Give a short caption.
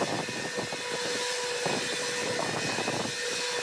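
Large horizontal band sawmill running: a steady machine whine and hum with scattered knocks and clatters.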